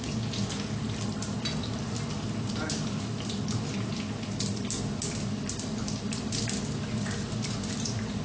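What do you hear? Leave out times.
Calzoni deep-frying in hot oil: continuous irregular crackling and popping of the bubbling oil over a steady low hum.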